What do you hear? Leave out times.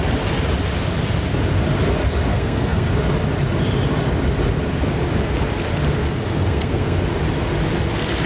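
Peter Witt tram running along wet street track, heard from on board: a steady heavy rumble from the running gear under a hiss of rain and wet rails, with faint wavering whine-like tones.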